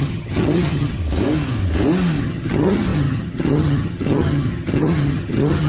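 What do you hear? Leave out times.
Tuned Honda CBR600 F3 inline-four engine, heard through an aftermarket aluminium end can, revved over and over on the throttle, its pitch climbing and dropping back in a quick, even rhythm.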